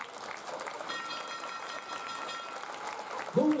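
Audience applauding in the wrestling hall just after a pinfall. A steady high ringing tone runs for about a second and a half in the middle, and a man's voice comes in near the end.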